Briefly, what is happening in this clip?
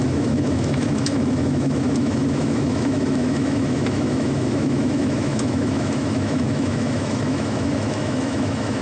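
Cirrus SR22's piston engine and propeller heard from inside the cabin, running steadily at low power as the airplane rolls along the runway after landing.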